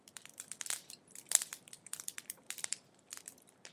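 Irregular sharp crackling and crinkling clicks, the loudest about one and a half seconds in.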